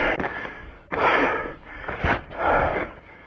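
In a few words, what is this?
breathing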